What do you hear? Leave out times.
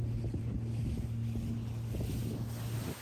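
An engine drones steadily at a low pitch, with wind buffeting the microphone.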